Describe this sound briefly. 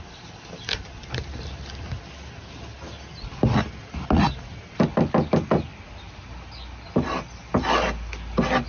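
Scattered single knocks and taps.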